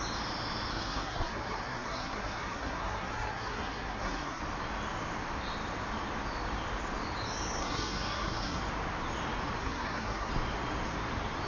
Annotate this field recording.
end of washing machine cicle - as a part of most annoying sounds - part 1.